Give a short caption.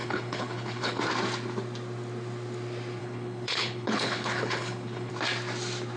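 Handling noise from a cardboard box being worked open: scattered light clicks, taps and scrapes of plastic against cardboard.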